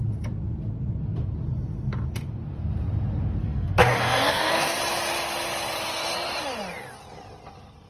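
Ryobi miter saw switched on about three and a half seconds in, its blade crosscutting a hardwood board, then switched off, the motor's pitch falling as it winds down. Before it, a low rumble and a few light clicks.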